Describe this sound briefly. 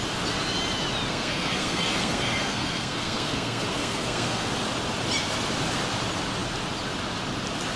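Steady ocean surf washing on the shore, with seagulls calling a few times over it.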